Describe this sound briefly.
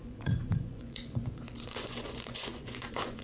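Boiled crawfish shells cracking and crinkling as they are peeled by hand, with wet chewing close to the microphone.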